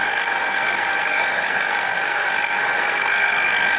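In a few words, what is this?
belt sander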